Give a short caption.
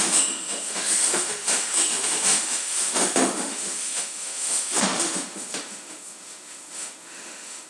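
Scattered thumps, scuffling and rustling as two boys grapple with a collapsible fabric play tunnel on a hard floor, with a couple of short squeaks.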